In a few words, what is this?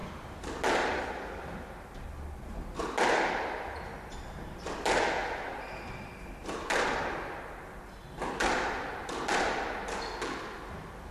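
squash ball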